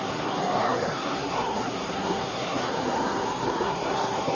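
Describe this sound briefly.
Heat gun blowing a steady rush of hot air over wet epoxy to draw the bubbles out.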